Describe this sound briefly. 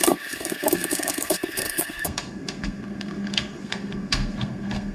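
Rapid small clicks and scrapes of a hand screwdriver turning screws out of a plastic toy blaster shell, with the plastic parts rattling as they are handled.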